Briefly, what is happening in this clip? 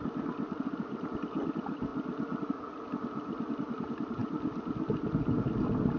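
Steady drone of a boat engine heard underwater, a low hum with a rapid pulsing beat.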